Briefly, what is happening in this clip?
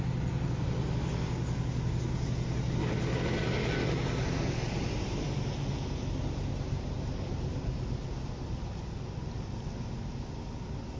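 Heavy Isuzu diesel truck engine running and pulling away.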